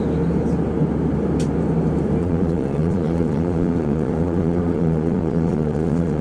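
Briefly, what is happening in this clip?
Steady cabin noise of an airliner in cruise: the constant low rush of engines and airflow heard from inside the cabin by a window seat.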